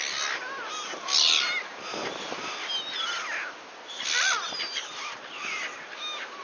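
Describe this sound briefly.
A flock of black-headed gulls calling over and over, many overlapping calls clamouring for food, with wind and breaking surf hissing underneath.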